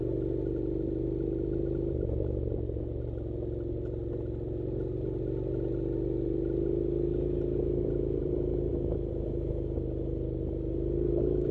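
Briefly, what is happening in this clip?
Honda NC700 motorcycle's parallel-twin engine running at low speed on a dirt track, its pitch rising and falling several times as the throttle is opened and eased off.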